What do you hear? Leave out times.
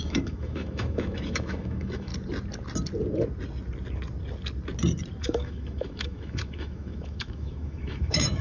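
Spoons and forks clinking and scraping on ceramic plates during a meal, with some chewing.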